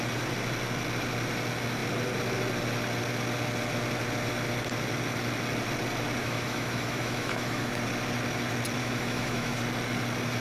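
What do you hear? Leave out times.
Steady indoor room tone: a low mechanical hum under an even hiss of air noise.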